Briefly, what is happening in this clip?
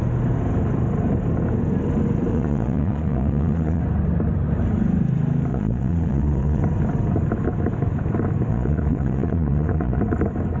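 Small single-cylinder four-stroke engine of a TVS XL100 moped running steadily.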